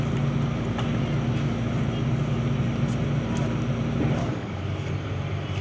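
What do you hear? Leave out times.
Diesel engine of a 7-ton-class hydraulic excavator running steadily under working load, its engine note shifting a few times.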